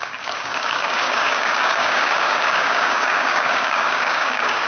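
Audience applauding, building up within the first second, holding steady, then easing off near the end.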